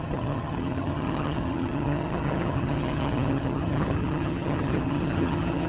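Royal Enfield Hunter 350's single-cylinder engine pulling under acceleration while riding, its note rising slowly and growing louder.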